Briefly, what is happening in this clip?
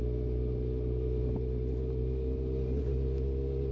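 Benelli Leoncino 500 parallel-twin motorcycle engine running through a MIVV Double Gun aftermarket exhaust, heard from the rider's seat while riding.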